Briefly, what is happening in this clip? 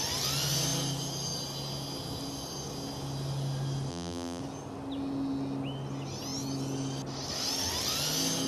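Gas string trimmer (weed eater) running steadily while trimming grass along a sidewalk edge.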